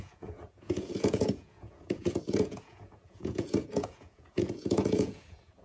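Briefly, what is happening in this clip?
Fingers scratching a shaggy rug.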